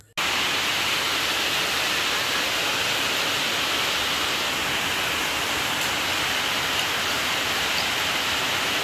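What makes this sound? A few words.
static noise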